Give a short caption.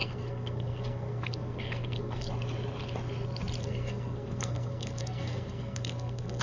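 Close-miked chewing of a mouthful of burger, with many small wet mouth clicks and smacks over a faint steady hum.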